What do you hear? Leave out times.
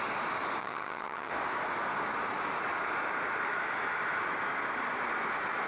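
Boeing 787-8 Dreamliner's jet engines at takeoff thrust as it climbs away: a loud, steady rush of engine noise that slowly fades as the aircraft recedes.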